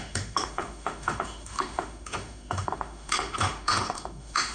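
Metal forks clinking and scraping against glass dishes as sauce-coated instant noodles are lifted and tossed, in quick irregular clicks.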